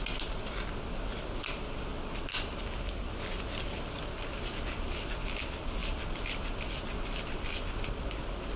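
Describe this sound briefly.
Small metal clicks and taps from the brass gears, steel plate and shaft of an antique hand-crank gear mechanism being fitted together by hand: about a dozen sharp ticks.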